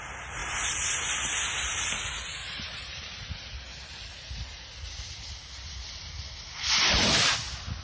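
Lit fuse of a consumer skyrocket sparking, then the rocket's motor hissing loudly as it lifts off, the hiss fading over a few seconds as it climbs. About six and a half seconds in comes a loud half-second rush of noise.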